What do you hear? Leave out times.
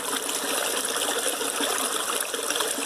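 Shallow creek water trickling steadily over stones and cobbles, close by.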